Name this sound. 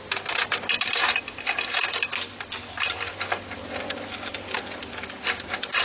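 ammunition belt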